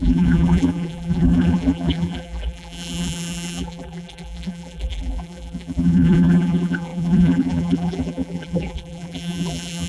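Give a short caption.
Underwater water sound.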